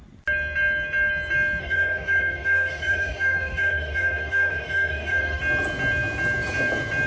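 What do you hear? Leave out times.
V/Line VLocity diesel multiple unit passing slowly over the level crossing: diesel engines running and wheels rumbling on the rails.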